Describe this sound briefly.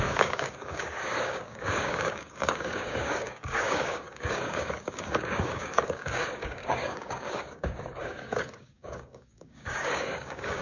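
Dry bar soap crumbled into flakes and powder being squeezed and crushed by hand: a continuous dense crunching and crackling.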